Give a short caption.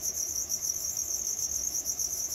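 Crickets chirping in a continuous high-pitched trill.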